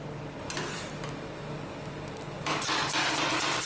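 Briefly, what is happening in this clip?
Metal spatulas striking a rolled-ice-cream cold plate as they chop through the cream base.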